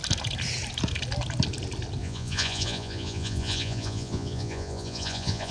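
Goose dabbling its bill in a shallow puddle: a steady run of small splashes, drips and trickles of water.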